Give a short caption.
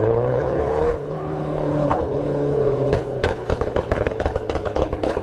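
Honda sport motorcycle with a loud exhaust, revving up through the gears and easing off several times, its pitch climbing and dropping with each pull, with sharp pops and crackles from the exhaust between pulls.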